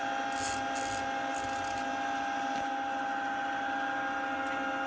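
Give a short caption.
Takisawa TC-20 CNC turning center powered up and running: a steady machine hum and whine made of several held tones.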